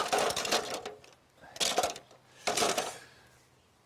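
Tools being dropped into a plastic toolbox, clattering in three bursts: a longer rattle at first, then two shorter ones about two and three seconds in.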